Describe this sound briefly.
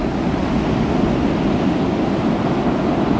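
Ocean waves and wind.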